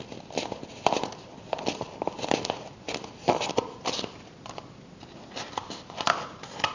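Crinkling and crackling of paper and cardboard being handled, in irregular sharp clicks.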